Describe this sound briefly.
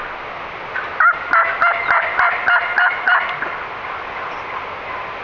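Turkey yelps.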